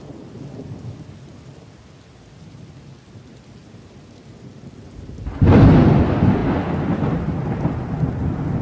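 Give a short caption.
Steady rain.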